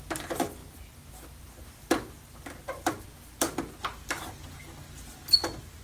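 Scattered, irregular small plastic clicks and knocks as a reverse-light bulb socket is twisted and worked into the back of an aftermarket LED taillight housing, over a steady low hum.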